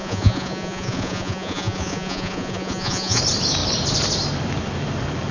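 Steady rush of a shallow stream running over rock, with a waterfall behind. About two and a half seconds in, a bird gives a brief, high, rapid trill over the water.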